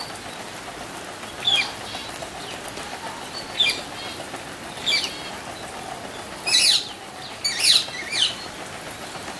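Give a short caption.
Birds calling faintly outdoors.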